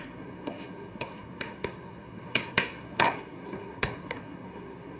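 A plastic bowl and spoon knocking and tapping against the rim of a stainless steel mixing bowl as a crumbly mixture is knocked out of it. About a dozen sharp, irregular knocks, the loudest bunched a little past halfway.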